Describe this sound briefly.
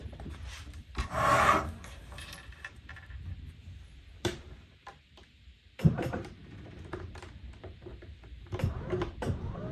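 Sheets of paper and a paper trimmer being handled on a cutting mat.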